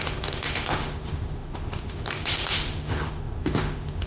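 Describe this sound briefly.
Slime being stretched, squeezed and poked by hand, making faint irregular little clicks and squishes.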